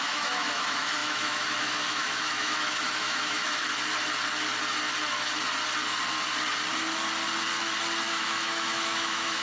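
Countertop blender running steadily, blending strawberries, a whole lemon and water into juice. Its pitch settles a little higher about six and a half seconds in.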